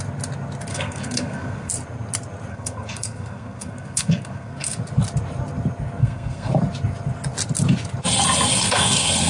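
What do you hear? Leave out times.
Lychee shells cracking and being peeled with a small paring knife: scattered small clicks and crackles.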